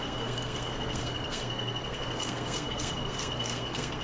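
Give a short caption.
Fish-market background noise: a steady high-pitched whine over a low hum.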